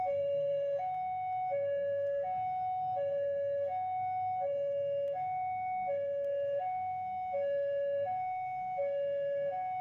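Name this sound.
level crossing alarm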